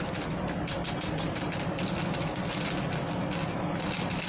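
Metal spoon beating eggs and curry powder in a ceramic bowl, clicking rapidly and unevenly against the bowl's sides.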